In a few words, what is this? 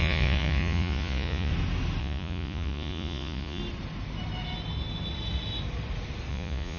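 road traffic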